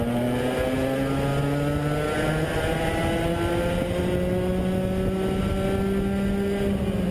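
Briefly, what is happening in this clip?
Rotax-powered racing kart's engine heard onboard at full race pace. Its pitch climbs on the straights and drops sharply into corners several times, with other karts' engines close by.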